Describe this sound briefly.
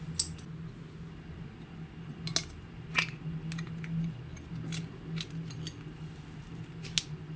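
Scattered light clicks and taps of small items being dropped into a glass dish of slime toppings.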